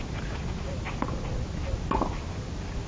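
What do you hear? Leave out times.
Tennis rally on a clay court.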